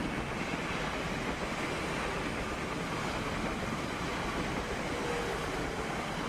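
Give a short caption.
Siemens Nexas electric suburban train approaching and passing.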